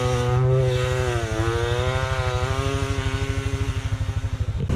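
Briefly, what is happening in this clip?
Engines of a Beta 300RR two-stroke dirt bike and a TGB Blade 600 ATV working hard in deep snow, in several cuts. A higher engine note whose pitch wavers up and down as the revs rise and fall alternates with a lower, heavier engine note that glides up and down.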